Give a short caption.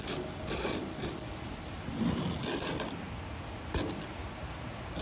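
Scraping and rubbing handling noise in irregular bursts as a camera is worked through an inspection hole inside an aircraft wing, rubbing against the hole's rim and the wing's structure.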